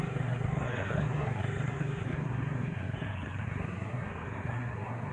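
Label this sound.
engine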